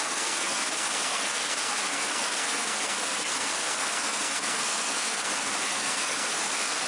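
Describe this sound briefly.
Steady rushing and splashing of water from a swimming pool's waterfall cascade.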